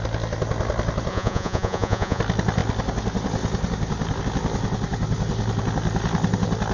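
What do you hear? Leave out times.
Firefighting helicopter hovering low while it fills its water bucket.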